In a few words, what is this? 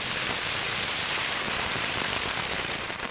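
firework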